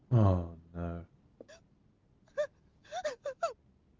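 Human vocal sounds: a loud low groan falling in pitch, a shorter one after it, then several short high-pitched whimpering cries near the end.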